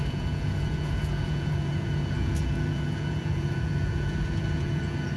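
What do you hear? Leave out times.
Airliner jet engines running steadily as the plane taxis, heard inside the cabin as a hum of several fixed tones.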